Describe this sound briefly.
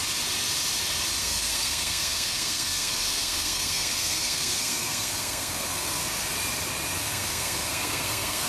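Air ambulance helicopter running on the ground before take-off: a steady turbine whine over a rush of engine and rotor noise.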